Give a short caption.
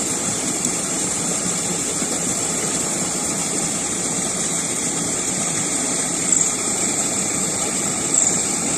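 Small waterfall spilling over a concrete weir into a rocky pool: a steady rush of falling, splashing water.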